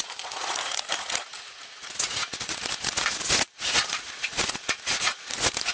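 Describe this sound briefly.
Paper pattern being picked and peeled by hand off a scroll-sawn wooden fretwork panel: irregular small crackles, rips and fingernail scratches of paper on wood.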